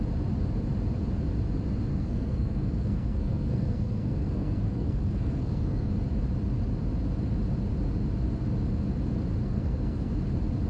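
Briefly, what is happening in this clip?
Steady drone of engine and airflow noise heard inside the cabin of an Airbus A320 in flight, heaviest in the low end and unchanging in level throughout.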